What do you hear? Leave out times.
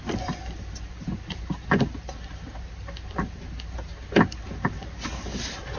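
Light plastic clicks and knocks from hands working a blend-door actuator and its gear under the dashboard.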